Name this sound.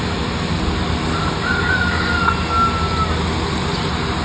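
outdoor ambience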